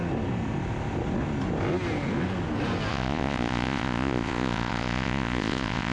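A line of motocross bikes revving at the starting gate, with many engines rising and falling in pitch over one another. From about halfway through, one engine is held at steady high revs, as the riders wait for the gate to drop.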